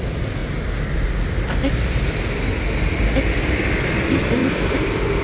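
Steady roadside traffic noise of motorcycles and trucks passing at an intersection, with one engine rising in pitch about three and a half seconds in.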